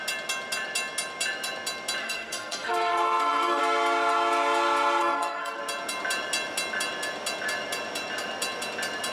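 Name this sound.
train horn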